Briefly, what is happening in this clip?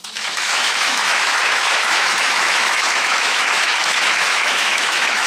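An audience applauding.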